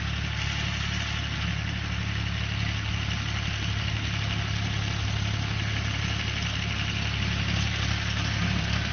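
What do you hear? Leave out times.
Powertrac 445 tractor's diesel engine running steadily as it pulls a paddy reaper through the crop, growing louder as it draws near.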